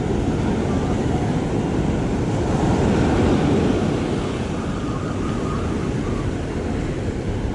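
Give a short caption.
Ocean surf breaking and washing up the beach close by.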